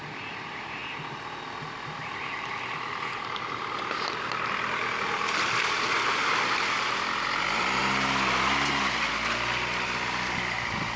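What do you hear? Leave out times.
Land Rover Freelander 2 SUV engine revving up and down in several short rises as the car drives over dirt off-road tracks, with tyre noise on the dirt.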